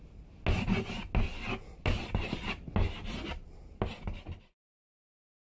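Marker writing on paper: six strokes in a row, about a second apart, each starting sharply and fading out.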